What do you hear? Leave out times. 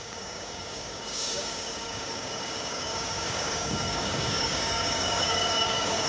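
Class 66 diesel locomotive, with its two-stroke V12 engine, passing close alongside a station platform.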